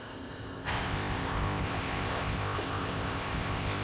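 London Underground Piccadilly line train heard from inside the carriage: a steady low rumble and hiss that starts abruptly about a second in, after faint platform ambience.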